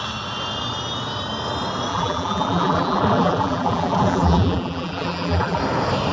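Jet dragster's turbojet engine running as the car moves along the track: a steady, loud roar with a high whine over it, swelling about halfway through and dipping briefly after.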